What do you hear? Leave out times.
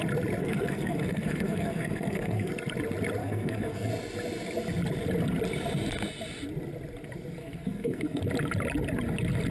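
Scuba diver breathing through a regulator, heard underwater.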